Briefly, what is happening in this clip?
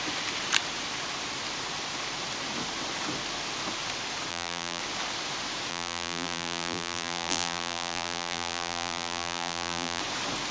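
Steady hiss of falling rain.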